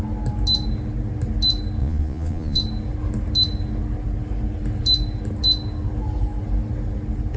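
Bear air fryer's touch control panel beeping at each button press while the cooking time is set: six short, high beeps at uneven intervals.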